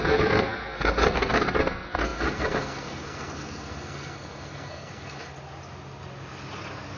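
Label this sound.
tractor engine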